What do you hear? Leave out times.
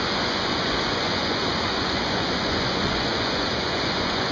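Steady rush of whitewater rapids pouring over river rocks.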